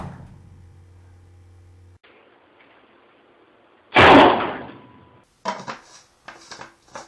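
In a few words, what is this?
potato gun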